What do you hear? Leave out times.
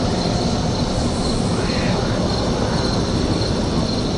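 Crickets chirping in a steady, pulsing high trill over a low background rumble, the whole slowly fading out.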